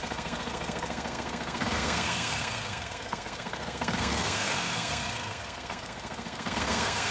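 2014 Yamaha WR125X's 125 cc single-cylinder four-stroke engine idling, then revved three times: about one and a half seconds in, about three and a half seconds in and near six and a half seconds in. Each rev rises quickly and falls back toward idle.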